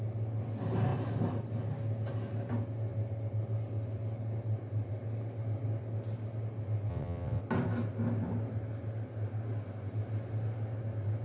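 Iron tawa knocking and scraping against the gas stove's metal grate as it is tilted off the burner. There are several knocks, the loudest about seven and a half seconds in, over a steady low hum.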